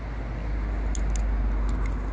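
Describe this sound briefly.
Balisong (butterfly knife) doing repeated rollovers: light, irregular clicks of the handles swinging on their pivots and knocking against the blade.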